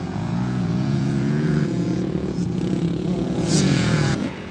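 Dirt bike engines revving as the bikes ride toward and past, rising and falling in pitch. The sound is loudest near the end, then drops away suddenly.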